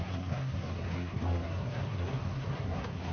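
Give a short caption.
Small electric boat under way, heard from on board: a steady low rumble with a flickering wash of water noise.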